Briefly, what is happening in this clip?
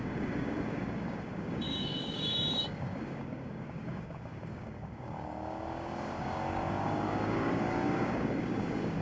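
Cruiser motorcycle engine idling quietly.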